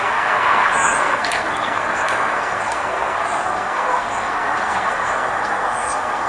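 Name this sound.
songbird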